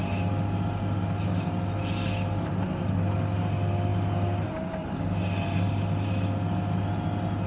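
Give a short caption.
Heavy-machine diesel engine running steadily, heard from inside a cab, with a thin whine that shifts slightly in pitch while an excavator digs snow.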